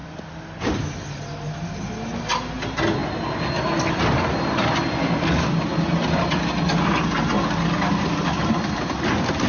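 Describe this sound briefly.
Heavy vehicle engine revving up and down under load, with about half a dozen sharp clanks and knocks of material being handled.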